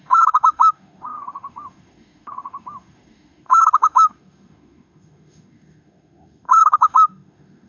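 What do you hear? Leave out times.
Zebra dove (local perkutut) singing.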